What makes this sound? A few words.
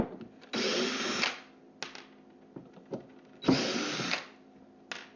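cordless drill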